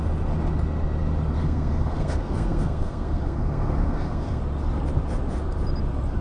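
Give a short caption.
Honda Gold Wing motorcycle engine under way.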